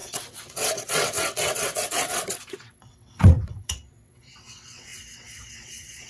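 Steel jointer knife rubbed flat on a wet Japanese water stone, deburring the back of the blade: quick scraping strokes, then softer, steadier rubbing. A single loud thump comes about halfway through.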